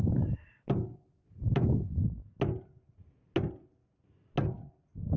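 Repeated heavy blows from a long-handled bar or hammer driven down onto a flat skid steer tire and its rim, about one a second, each a sharp crack with a short rumble and a little metallic ring after it.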